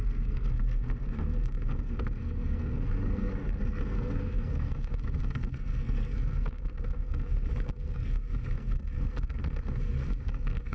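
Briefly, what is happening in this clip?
Off-road vehicle's engine running steadily while driving over a rough dirt track, with continual knocks and rattles from the bumpy ground.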